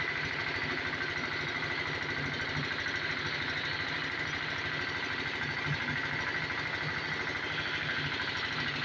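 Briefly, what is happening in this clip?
Stationary diesel engine running steadily under load, belt-driving a paddy-husking rice mill as grain is fed through, with a fast regular knocking.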